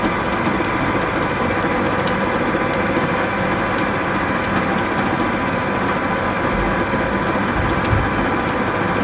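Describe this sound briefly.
Pillar drill running steadily, its bit cutting slowly into a forged steel hinge that is hard to drill. A few dull knocks come through.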